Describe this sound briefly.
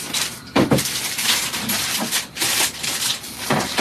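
Hard plastic graded-comic slabs being handled: a few sharp knocks and clacks of the cases.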